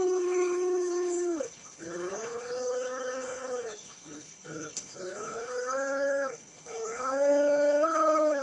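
A dog howling: four long drawn-out howls, each falling off in pitch as it ends, with a few short broken yelps between the second and third. The owner takes this howling for a sign of a female dog in heat nearby.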